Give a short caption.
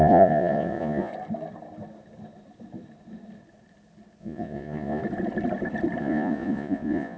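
Scuba regulator exhaust bubbles from a diver's breathing, heard underwater.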